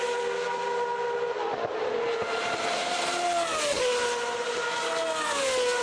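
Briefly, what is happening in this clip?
A1GP single-seater race cars with Zytek V8 engines running at speed.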